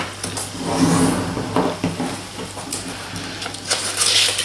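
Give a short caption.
Origami paper being folded in half and creased by hand on a cutting mat: irregular paper rustling and light crinkling.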